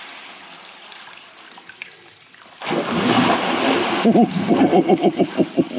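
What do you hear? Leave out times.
Gentle sea water lapping and trickling around a kayak, with faint drips.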